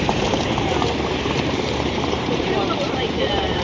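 Steady outdoor background noise at a harness racetrack, with faint, indistinct voices in it.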